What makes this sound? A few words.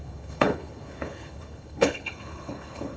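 fishing reel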